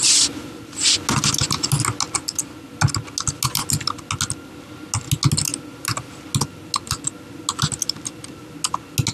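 Computer keyboard typing: quick, irregular runs of key clicks with short pauses between them, after a brief hiss near the start.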